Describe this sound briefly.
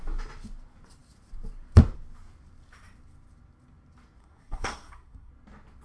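Trading cards and their cardboard boxes handled on a glass counter: short rustles and slides as cards are set down on stacks.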